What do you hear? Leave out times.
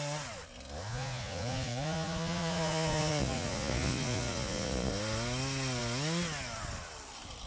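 Stihl MS 231 two-stroke chainsaw cutting through spruce under load, its engine pitch wavering up and down as the chain bites into the wood.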